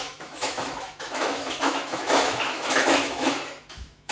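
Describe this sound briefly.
Metal cutlery clattering as utensils are rummaged through in an open kitchen drawer.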